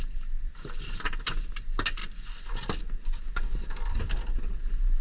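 Handling noise: scattered clicks, knocks and rustling of hands and parts being moved around at an HVAC unit, over a steady low hum.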